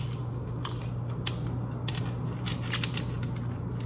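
Chewing and crunching of broiled shell-on shrimp: an irregular run of crisp crunches, over a steady low hum.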